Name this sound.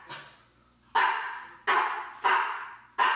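dog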